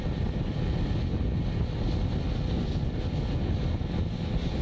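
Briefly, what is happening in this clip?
A small boat's engine running steadily under way, with wind rumbling on the microphone.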